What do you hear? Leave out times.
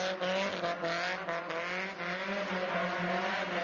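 Honda S2000's four-cylinder engine revving hard.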